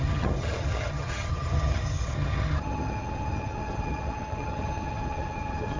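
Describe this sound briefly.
Hiss of water spray and steam on a burning car.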